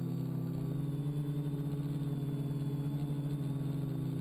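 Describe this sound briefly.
Multicopter's brushless electric motors and propellers whining loudly and steadily, heard close up from a camera mounted on the craft.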